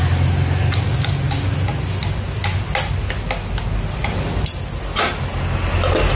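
Wooden chopsticks stirring pork and snails in a clay pot, tapping and clicking against it, then a glass lid set onto the pot with a couple of clinks near the end, over a low steady hum.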